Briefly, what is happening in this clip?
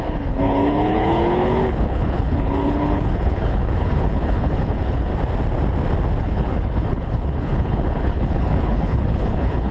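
Convertible driving top-down at highway speed.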